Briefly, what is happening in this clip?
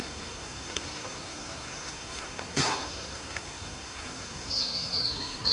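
Small birds singing.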